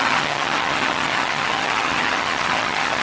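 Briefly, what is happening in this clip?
Loud, steady roar of a container ship's engine-room machinery, its running diesel engines giving a dense, even noise with a faint low hum underneath.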